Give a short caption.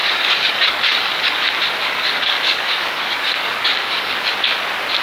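White-tailed deer walking through dry fallen leaves.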